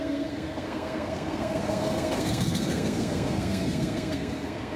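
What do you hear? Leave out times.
Freight train of autorack cars rolling past close by, its wheels running steadily on the rails with a steady tone underneath.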